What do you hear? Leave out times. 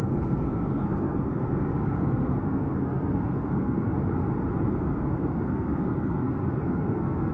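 Steady in-flight cabin noise of a Boeing 737-9 MAX: the low drone of its CFM LEAP-1B turbofans mixed with the rush of air along the fuselage, unchanging throughout.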